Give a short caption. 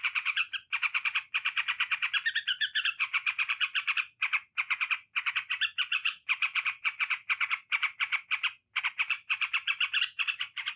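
Yellow-vented bulbul giving its rapid, nonstop rattling chatter (the "ngebren"), with only brief breaks. This is the excited rattle that bird-keepers use to provoke other bulbuls.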